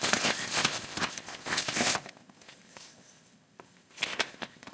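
Paper rustling and crinkling as folded sheets are handled, busiest for the first two seconds, with a short rustle again about four seconds in.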